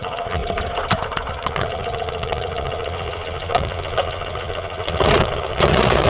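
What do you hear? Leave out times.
Moto Guzzi 850 Le Mans Mk2's air-cooled V-twin idling with a steady beat.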